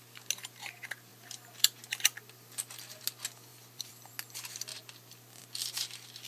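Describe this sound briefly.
Fingers handling a metal pocket watch and working at its case back: scattered sharp clicks and stretches of scraping and rubbing, over a steady low hum.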